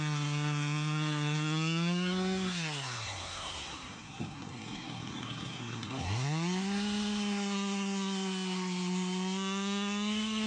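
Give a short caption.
Two-stroke chainsaw idling.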